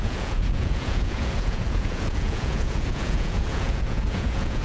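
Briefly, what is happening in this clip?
Wind buffeting the microphone.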